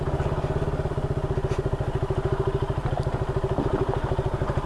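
KTM Duke 200's single-cylinder four-stroke engine idling steadily, with an even, rapid pulse, then cut off abruptly near the end.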